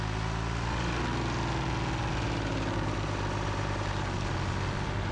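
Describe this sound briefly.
Green Climber LV600 remote-controlled tracked mower running hard, its Kohler engine and forestry mulching head working into brush and a tree stump. The engine note sags and recovers several times as the load comes and goes.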